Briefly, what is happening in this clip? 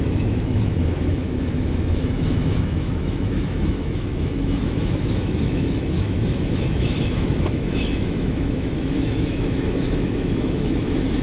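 Double-stack intermodal container train's well cars rolling past: a steady rumble of steel wheels on the rails, with a few brief high squeaks now and then.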